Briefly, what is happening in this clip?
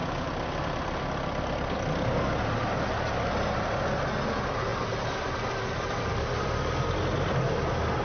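Kubota 6040 tractor's diesel engine running steadily under load as it pulls a seven-disc plough through dry soil, mixed with the churning of the discs and soil; the engine runs light, without strain.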